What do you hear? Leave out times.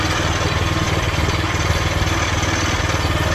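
Small gasoline engine of a Norwood Frontier OS23 portable bandsaw mill running steadily, with an occasional light click.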